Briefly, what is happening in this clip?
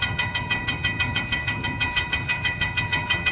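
Vintage mechanical railroad-crossing bell ringing fast and steadily. Underneath it.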